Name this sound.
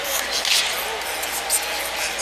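whistle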